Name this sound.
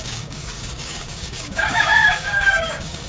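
rag wiping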